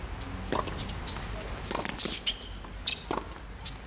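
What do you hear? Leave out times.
Tennis balls bouncing and being struck on hard courts: irregular sharp knocks scattered through, some with brief high squeaks in between.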